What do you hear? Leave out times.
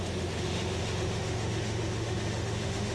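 A diesel locomotive running past with a steady low engine rumble.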